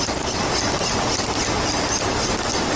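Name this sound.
bird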